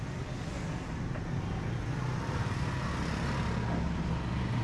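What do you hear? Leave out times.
Street traffic, with a motor vehicle engine running close by.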